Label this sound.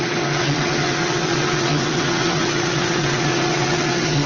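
hand tool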